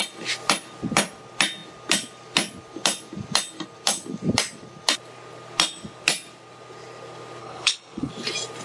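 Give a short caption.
Hand hammer striking a red-hot steel blade on an anvil, hot-forging its curve.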